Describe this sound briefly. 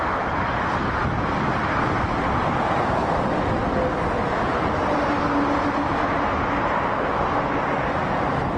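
Steady traffic noise of lorries and cars passing at speed.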